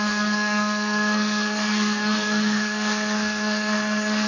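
Milwaukee M12 Fuel orbital detail sander running steadily with its pad pressed on painted plywood, a loud even motor hum. It is switched off near the end and winds down with a falling pitch.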